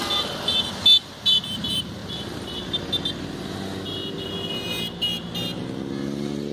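A column of motorcycles riding past close by, their engines running together, with repeated short high-pitched beeps over them. Near the end one bike's engine revs up, its pitch rising as it accelerates away.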